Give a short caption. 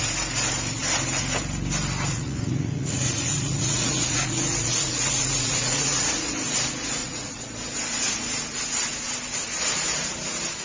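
Thin plastic sheet crinkling and rustling as it is wrapped and pressed around a basket of fresh leaves, in uneven bursts with brief pauses.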